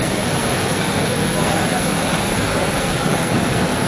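Steady airport apron noise: the constant hum and high whine of a parked airliner and ground equipment, with indistinct voices in the background.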